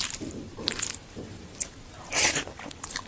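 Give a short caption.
Close-miked eating: chewing rice mixed with mashed bharta, with wet mouth clicks and fingers mixing the rice on a banana leaf. The clicks come all through.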